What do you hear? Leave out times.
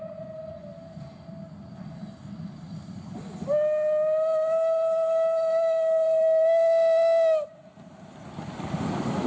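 Steam locomotive whistle.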